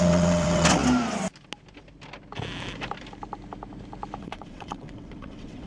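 Rear-loading garbage truck's hydraulic packer cycling, loud and steady with the engine revved, then cutting off abruptly about a second in. After that come quieter scattered knocks and clatters of wheeled trash carts being tipped into a rear loader's hopper.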